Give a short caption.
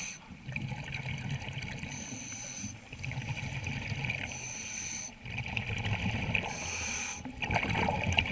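Scuba diver breathing through a regulator underwater: a hiss with each inhalation.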